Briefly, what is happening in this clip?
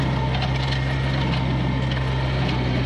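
A 1959 Farmall 560 tractor's engine running steadily under load while it pulls a New Holland Super 66 small square baler taking in hay. The baler's mechanism adds a constant stream of irregular knocks and rattles over the engine.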